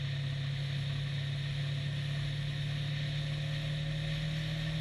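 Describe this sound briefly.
Motorcycle engine running at a steady cruising speed, its hum drifting slightly up and down in pitch. Over it is a steady hiss of wind and road noise.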